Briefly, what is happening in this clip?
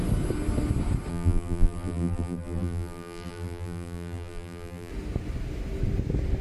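Train running through the station.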